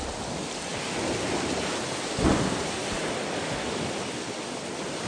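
Steady rushing noise with one loud boom about two seconds in.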